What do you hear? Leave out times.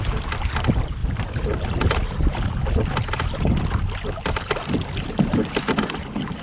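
Kayak moving across lake water: irregular splashing and slapping of water against the hull, with wind on the microphone.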